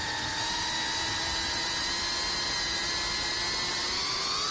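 FPV racing quadcopter's motors and propellers whining loudly at a steady pitch in fast level flight, rising in pitch near the end as the throttle is pushed.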